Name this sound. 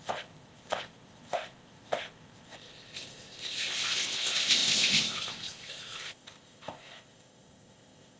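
kitchen knife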